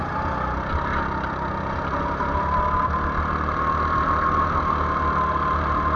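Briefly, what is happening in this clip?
Go-kart engine heard onboard, its pitch rising as it revs up and falling off when the throttle is lifted for the corners, several times over the lap.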